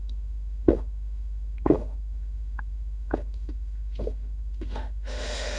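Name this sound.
swallowing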